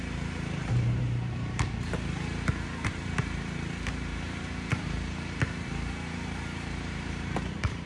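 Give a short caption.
Basketballs bouncing on an outdoor hard court.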